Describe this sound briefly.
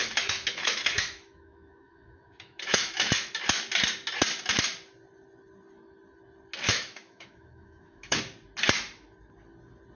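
Steel sliding-bolt door latch worked by hand, the bolts and hinged lever arm clacking and rattling metal on metal. Two long runs of clatter come first.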